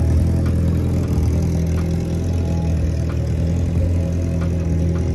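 Sport motorcycle engine idling steadily at a constant pitch.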